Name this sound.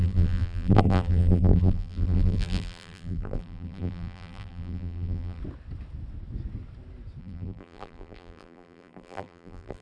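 wind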